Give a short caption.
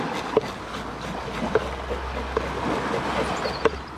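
Knife blade scraping the scales off a coral grouper on a wooden board, a string of short rasps and sharp ticks. Under it, surf washes in and a steady low rumble runs, typical of wind on the microphone.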